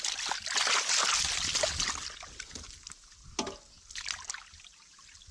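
Hands splashing and sloshing in shallow muddy water while grabbing at a catfish, with scattered small splashes and drips; the splashing is loudest about a half to two seconds in.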